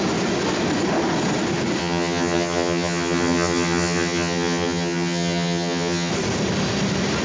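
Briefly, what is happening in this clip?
Loaded coal cars of a long freight train rolling past, a steady rumble and clatter of steel wheels on the rails.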